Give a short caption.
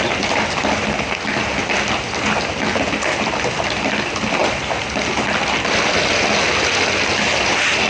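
Spicy sauce with chicken pieces boiling in a metal wok, a steady bubbling hiss, stirred now and then with wooden chopsticks.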